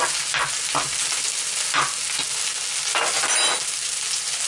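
Almond-flour-crusted haddock sizzling in hot coconut oil in a skillet, while a utensil scrapes and taps against the pan several times.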